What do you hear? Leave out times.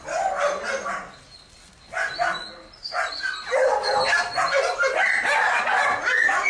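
American Staffordshire Terrier dogs barking and yipping over and over.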